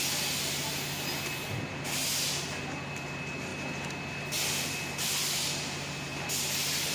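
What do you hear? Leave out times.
Water-bottle filling machine running.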